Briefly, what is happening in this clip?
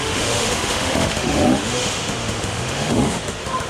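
Enduro dirt bike engines revving and falling back as riders climb a rocky section, mixed with spectators' overlapping voices and shouts.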